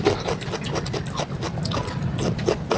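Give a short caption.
A small plastic shaker shaken quickly over a plate of salad.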